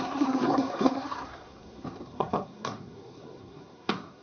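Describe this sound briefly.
Toilet flushing.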